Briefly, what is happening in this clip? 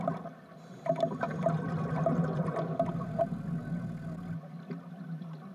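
Scuba exhaust bubbles heard underwater.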